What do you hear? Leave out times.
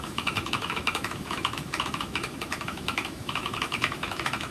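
A Drevo Gramr mechanical keyboard with Krytox-lubed Gateron Clear 35 g linear switches and XDA-profile keycaps, typed on continuously: a quiet, steady clatter of keystrokes.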